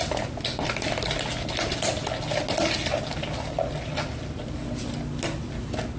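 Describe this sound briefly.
Utensil stirring freshly activated glue slime in a clear plastic bowl.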